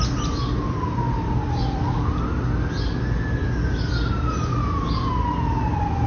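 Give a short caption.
A siren wailing in the distance.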